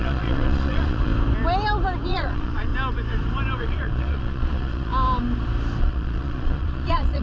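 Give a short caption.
Dinghy outboard motor running steadily underway, a constant low hum beneath rushing water and wind.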